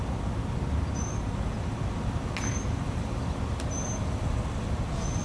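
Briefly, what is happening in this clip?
Open-air ambience.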